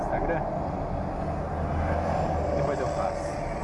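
The inline-six engine of a 1969 Ford Aero Willys running at low speed in traffic, heard from inside the cabin as a steady low hum. A deeper low rumble swells about halfway through and then fades.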